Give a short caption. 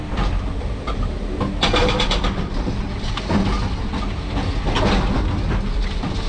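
Excavator-mounted hydraulic breaker hammering rapidly on concrete and rock, heard from inside the cab over the machine's steady diesel engine.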